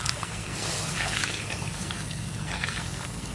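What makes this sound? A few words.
wading water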